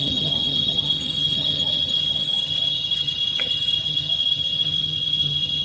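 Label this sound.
insect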